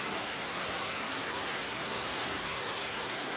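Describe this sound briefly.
Waterfall spilling over granite into a plunge pool.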